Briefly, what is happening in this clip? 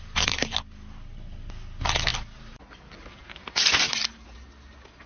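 A car tyre rolling over and crushing small objects, among them a plastic computer mouse: a string of sharp cracks and crunches.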